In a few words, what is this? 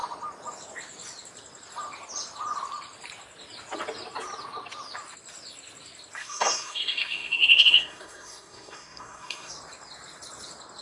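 animal calls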